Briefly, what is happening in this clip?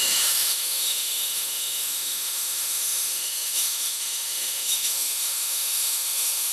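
Handheld electric circular saw cutting wooden cladding panels.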